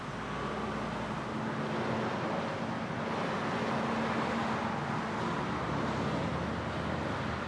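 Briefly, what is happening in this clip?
Road traffic with semi trucks and cars passing: diesel engines running over steady tyre noise, engine pitch rising and falling as each vehicle pulls through and goes by.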